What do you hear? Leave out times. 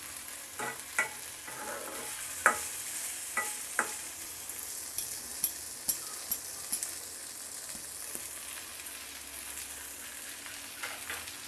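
Mashed fish, onion and coriander leaves sizzling in a wok on a gas flame while a long-handled metal spoon stirs them, scraping and tapping against the pan. The sizzle is steady.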